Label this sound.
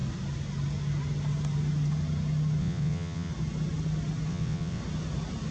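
engine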